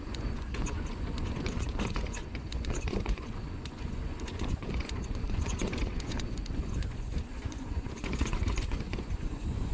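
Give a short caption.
Mountain bike riding down a dirt trail: a steady rumble of wind on the microphone and tyres on the ground, broken by many sharp clicks and rattles as the bike goes over bumps.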